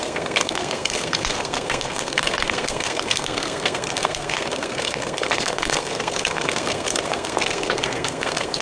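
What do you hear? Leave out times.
Charcoal grill under skewered kebabs and chicken crackling and sizzling: irregular sharp pops and snaps over a steady hiss.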